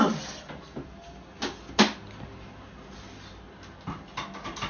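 Kitchen clatter of dishes and utensils being handled on a worktop: a clatter at the start, two sharp knocks about one and a half and two seconds in, and a run of lighter clicks near the end.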